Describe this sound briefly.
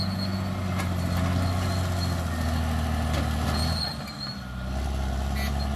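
Crawler bulldozer's diesel engine working under load as the dozer pushes soil, its pitch rising and falling with the work. The sound dips briefly a few times.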